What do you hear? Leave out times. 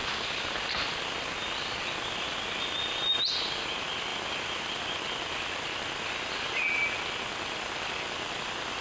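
Wild birds calling: several sharp rising whistles and a quick run of chirps over a steady high hiss.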